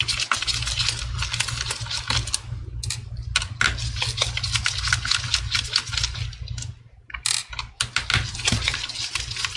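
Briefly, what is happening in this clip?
A T8 Torx screwdriver backing out the display hinge screws of a MacBook Pro A1502.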